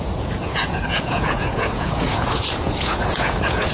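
Jindo dog panting, with a couple of sharp clicks in the second half.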